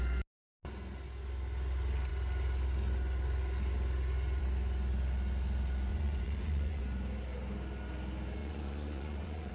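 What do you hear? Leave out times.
Tractor engine running, heard from inside the cab.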